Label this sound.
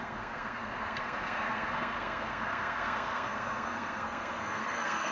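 car indicator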